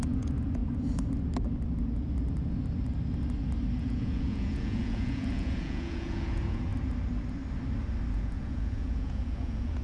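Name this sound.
wind noise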